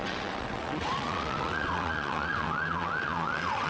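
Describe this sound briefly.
An emergency vehicle's siren wailing over steady road traffic.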